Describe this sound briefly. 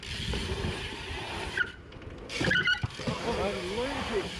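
BMX bikes rolling over a concrete skatepark: a steady rush of tyre and wind noise.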